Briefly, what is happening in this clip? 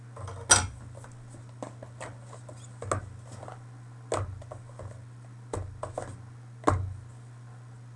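Trading cards and their cardboard packaging being handled.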